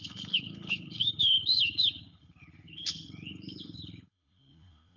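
Oriental magpie-robin singing: a quick run of rising and falling whistled notes, then a second shorter phrase with a sharp click in it, over a steady low rumble that cuts off abruptly.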